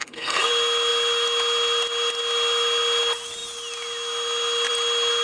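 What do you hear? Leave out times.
Sliding compound miter saw cutting an MDF board.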